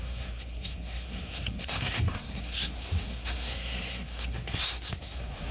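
Hook-and-loop Velcro straps being pulled, ripped and pressed together on a fabric seat cover, with rubbing and scraping of the cover material. Irregular short rasps, the loudest about one and a half seconds in.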